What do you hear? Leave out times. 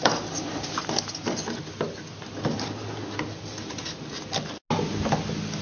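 Light, irregular wooden clicks and taps as hands handle and set down a wooden shoji lamp on a workbench.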